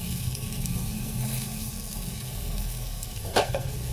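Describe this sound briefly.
Radish-leaf patty sizzling steadily in hot oil in a frying pan.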